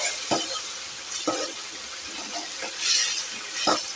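Chopped tomatoes, onions and green chillies sizzling in oil in a wok-style pan, stirred with a metal spoon that scrapes the pan a few times. There is a sharp knock of the spoon just before the end.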